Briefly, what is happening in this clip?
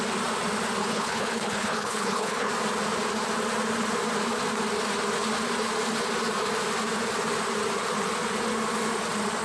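Many honey bees humming around an opened hive: a steady, even drone.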